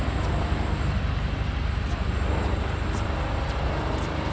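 Steady low rumble of outdoor urban background noise, with no distinct event standing out.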